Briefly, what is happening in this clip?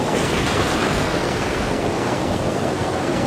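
Parvati River whitewater rushing over boulders, a steady, even rush.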